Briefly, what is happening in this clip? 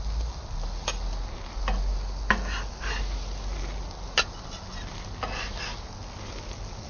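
Diced braised beef with cilantro and shallots sizzling on a hot Cuisinart 360 XL flat-top griddle.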